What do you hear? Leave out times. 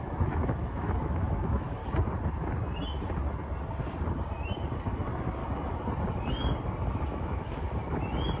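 Low steady rumble of a boat engine under way, with wind buffeting the microphone.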